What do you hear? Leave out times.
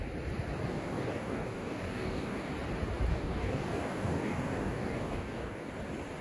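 Calm sea surf: small waves breaking and washing up over a sandy beach.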